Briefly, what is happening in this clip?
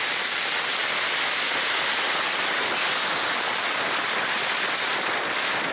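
Firecrackers in a burning Ravana effigy going off in a loud, dense, unbroken crackle.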